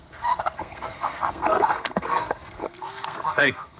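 Domestic turkeys gobbling in two short, warbling bursts in the first two seconds.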